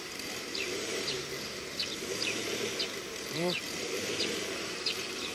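A small bird repeating short, high, falling chirps about once or twice a second over a steady low rumble of outdoor background noise. A brief voice-like call sounds about two-thirds of the way in.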